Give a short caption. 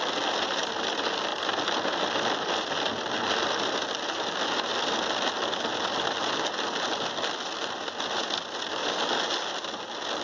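Heavy rain pelting a car's roof and windscreen, heard from inside the car: a loud, steady, dense patter of drops.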